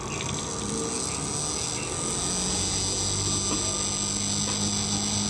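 Homemade reed-switch DC pulse motor running, its magnet-fitted toy wheel spinning past the pulsed coil with a steady low hum and a faint high whine. The hum grows stronger about two seconds in.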